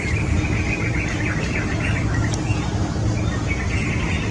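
Young white domestic geese calling with bills open, a run of quick, high, wavering calls that pauses briefly and starts again near the end. A steady low rumble runs underneath.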